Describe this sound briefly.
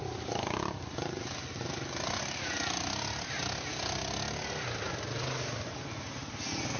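Quad (ATV) engines revving up and dropping back again and again as the quads ride the trail, the pitch wavering up and down throughout.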